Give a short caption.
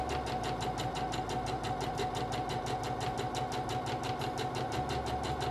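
Singer Confidence 7640 sewing machine stitching a straight seam at steady speed: a constant motor whine under an even, rapid ticking of the needle and feed.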